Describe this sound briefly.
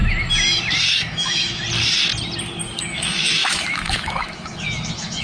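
Several birds chirping and singing.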